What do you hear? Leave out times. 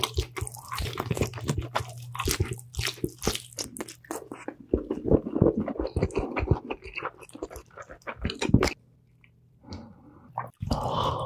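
Close-miked eating of spicy chicken: crisp bites and crunching with wet chewing, in quick irregular crackles.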